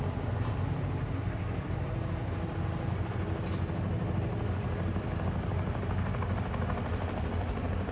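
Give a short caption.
Helicopter running close by: a loud, steady, rapid beating of the rotor over the engine's noise.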